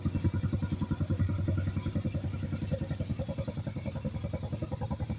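A small engine running with a steady thudding beat, about a dozen beats a second, slowly fading.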